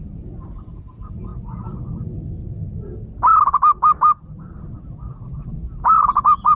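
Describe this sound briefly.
Zebra dove (perkutut) cooing.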